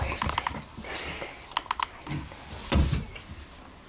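Small clicks and taps from hands pulling Pokémon cards out of an advent calendar pocket, with one louder knock about three seconds in.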